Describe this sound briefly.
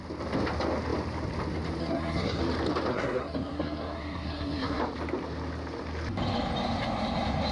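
Heavy earthmoving machinery at work.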